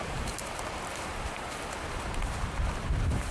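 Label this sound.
chime music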